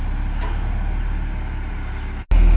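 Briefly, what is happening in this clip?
Heavy truck diesel engines working under load. First come scattered clicks and rattles as a truck creeps along with a huge stone block. After two abrupt cuts, a dump truck stuck in mud runs its engine loud and deep, the pitch rising and falling as it revs.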